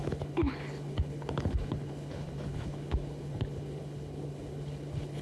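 A steady low electrical hum, with scattered light taps and clicks of a stylus on a tablet's glass screen while drawing.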